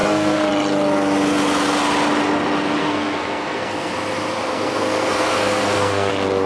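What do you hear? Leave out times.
Rally cars coming through a bend one after another, engines accelerating as each passes, with several swells in loudness.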